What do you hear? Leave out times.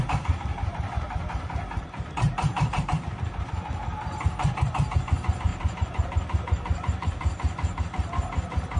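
Power tiller's diesel engine starting up.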